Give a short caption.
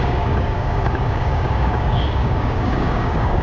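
Motorcycle riding through city traffic.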